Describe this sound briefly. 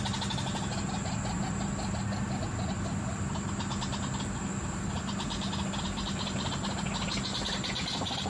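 White-breasted waterhen calls: quickly repeated croaking notes in short bouts.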